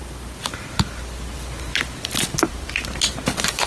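Soft plastic packaging of a wet-wipes pack crinkling as it is handled and moved: a couple of faint ticks, then about halfway through a run of short crinkles and clicks.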